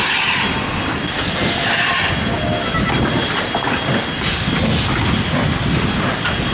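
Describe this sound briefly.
Steam locomotive W934 working a passenger train past at low speed.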